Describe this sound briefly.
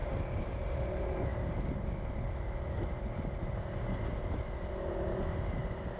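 City street traffic running steadily with a heavy low rumble.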